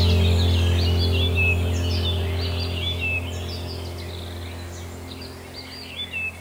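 Birds chirping over a low steady drone, the whole sound slowly fading out.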